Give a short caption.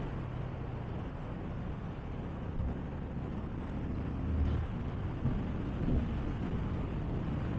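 Yamaha FZ25 motorcycle at road speed: its single-cylinder engine runs steadily under wind rushing over the camera microphone.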